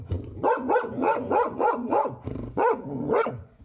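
A dog barking in a rapid series, about nine short barks at around three a second, with brief pauses early on and just past the middle.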